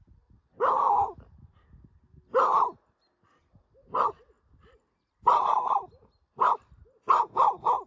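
A Schapendoes barking about eight times: single loud barks a second or two apart, then three barks in quick succession near the end.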